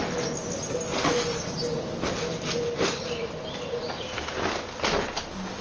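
Dry laundry handled off a clothes drying rack into a wicker basket: fabric rustling and flapping in several short strokes, with soft knocks, over a faint steady hum.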